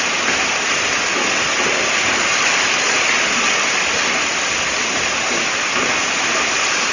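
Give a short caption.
Chicken sizzling in a cast-iron skillet as it is stirred, a steady hiss.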